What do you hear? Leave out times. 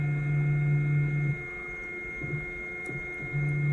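FlashForge Adventurer 3 3D printer's stepper motor humming steadily as it drives the build platform upward.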